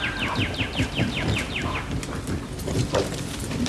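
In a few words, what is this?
pig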